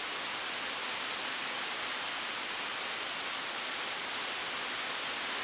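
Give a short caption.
Steady light rain falling, an even hiss of many raindrops.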